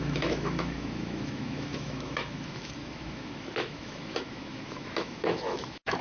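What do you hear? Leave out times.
A shrink-wrapped hard plastic organizer being handled.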